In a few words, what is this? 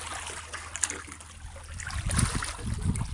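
waves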